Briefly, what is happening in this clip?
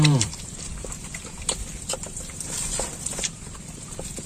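A person eating grilled fish by hand.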